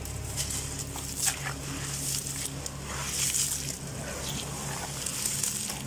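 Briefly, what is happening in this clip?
Hands crushing and churning crumbled gravelly bajri chunks in a basin of water: wet splashing and sloshing of muddy water with gritty crunches, over a steady low hum.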